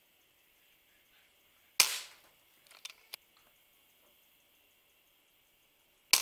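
Two shots from a PCP air rifle, about four seconds apart, each a sharp crack that dies away quickly. A few small clicks and knocks follow the first shot.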